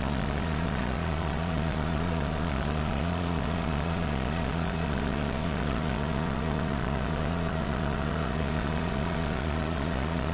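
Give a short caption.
John Deere 420 garden tractor's Onan twin-cylinder engine running steadily as the tractor drives along a gravel driveway, heard close up from on board the tractor.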